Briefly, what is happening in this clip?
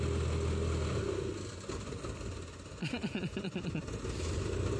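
Light dump truck's diesel engine running steadily under load, driving the hydraulic hoist as the loaded bed tips and the soil slides out.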